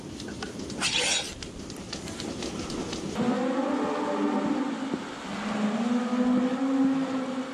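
Two short bursts of air hissing through a milking cluster as the teat cups are handled, among small clicks. Then, from about three seconds in, a cow mooing twice in long calls, the first rising and falling, the second longer.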